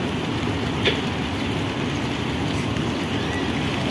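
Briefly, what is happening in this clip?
A river in flood, its fast water rushing steadily, with a single brief click late on.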